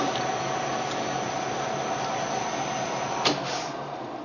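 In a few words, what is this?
lathe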